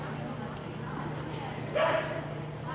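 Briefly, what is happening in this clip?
Dog barking during an agility run.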